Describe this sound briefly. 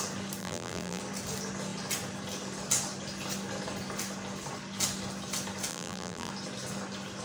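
Tap water running steadily into a stainless-steel kitchen sink, with scattered sharp clicks and knocks from a kitchen knife working onions over the sink.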